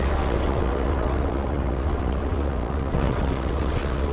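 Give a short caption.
Fishing boat engine running steadily: a low rumble with an even hum over it, mixed with wind and water noise.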